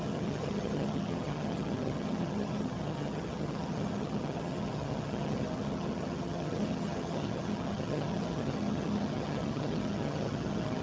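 Steady ventilation machinery running: a constant rushing of air with a low, even drone and a fainter higher tone held throughout.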